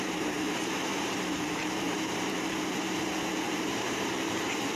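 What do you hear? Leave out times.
JCB backhoe loader's diesel engine running steadily under load as the backhoe arm works.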